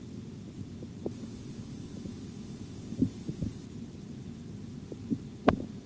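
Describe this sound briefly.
Stethoscope recording over the arm's artery during blood-pressure cuff deflation: a steady low rumble with a few irregularly spaced knocks.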